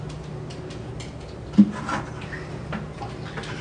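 A plastic bucket is handled and emptied into a top-loading washing machine, giving light knocks and clicks with one sharp knock a little before halfway, over a low steady hum.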